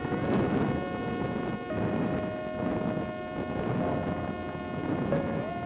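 Parrot Disco flying wing in flight: its electric motor and pusher propeller whine as several steady tones that shift pitch twice, over wind noise rushing past the on-board camera's microphone.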